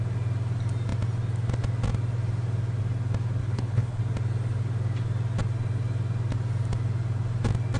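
A steady low hum, with a few faint clicks and taps scattered through it.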